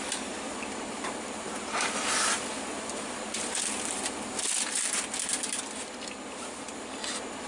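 Metal spring-release ice cream scoop scraping cookie dough from a mixing bowl and releasing it onto a parchment-lined baking sheet: scattered short clicks and brief scrapes over a steady low hiss.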